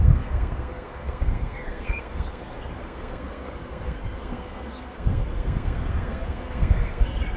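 A small bird repeats a short, high chirp over and over, with a few lower chirps from another bird, over a low, uneven rumble that swells and fades.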